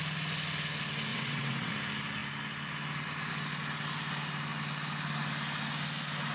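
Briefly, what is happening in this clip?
Massey Ferguson pulling tractor's 10.5-litre diesel engine running flat out under load as it drags the pulling sled, its pitch held steady throughout.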